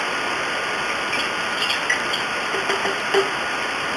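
Steady background hiss with a few faint light ticks and one sharper small click a little after three seconds in, as a plastic graduated cylinder is handled and set down on a cutting board.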